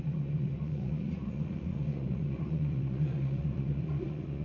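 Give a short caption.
Tram running along its track, heard from inside the car.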